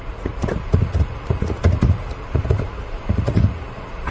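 Computer keyboard being typed on: a quick run of short key taps, as a word is typed into a name field.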